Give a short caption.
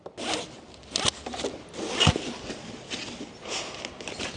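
Fabric tie-down strap being pulled loose from a motorcycle: the webbing rasps and rustles in short, irregular, zipper-like scrapes as it slides and is handled.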